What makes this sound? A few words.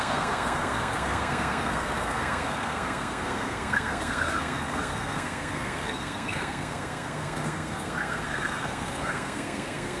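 outdoor ambience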